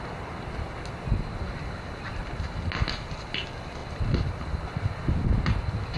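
Gusty storm wind buffeting the microphone: a steady low rumble that swells about one and a half seconds in, again past four seconds and near the end, with a few sharp clicks.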